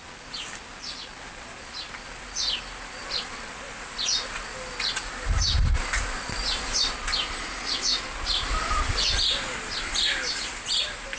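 Small birds chirping over and over, short high notes that drop in pitch, a few to each second. A low rumble comes about five and a half seconds in and again for a second or two just after the middle.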